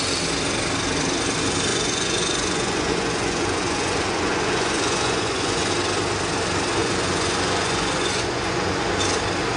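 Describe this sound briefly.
Several jackhammers hammering at once without a break, loud, breaking up concrete on an elevated parking structure.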